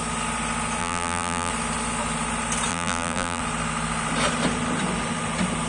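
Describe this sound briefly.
JCB JS145 tracked excavator's diesel engine idling steadily.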